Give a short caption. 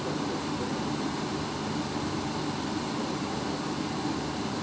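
Steady hum of a ship's running machinery and ventilation, with a few sharp clicks and a brief clatter of kitchen things being handled.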